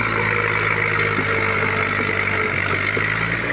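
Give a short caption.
Eicher 380 tractor's diesel engine working under load as it pulls a loaded trailer through shallow water.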